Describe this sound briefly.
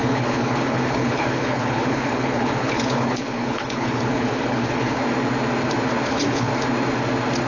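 A few small, sharp metallic clicks and clinks of steel parts being handled and pressed in an AK rifle's receiver while its pin holes are lined up, over a steady low hum.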